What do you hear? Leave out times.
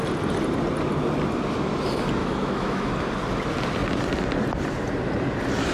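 Steady rushing of river water running over rapids.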